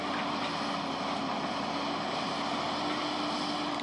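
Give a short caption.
Valmet forestry harvester's diesel engine and hydraulics running steadily.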